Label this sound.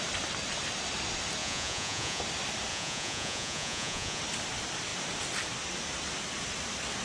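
stream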